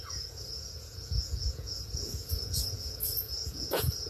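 Insects chirping in a steady, high-pitched chorus, with two brief knocks near the end.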